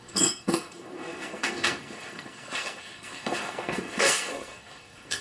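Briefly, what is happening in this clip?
Small metal hand tools being handled on a workbench: a few separate knocks and clicks.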